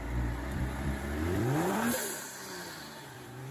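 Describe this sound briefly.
Kia Stinger GT2's 3.3-litre twin-turbo V6 with Injen intakes and a Borla cat-back exhaust being revved.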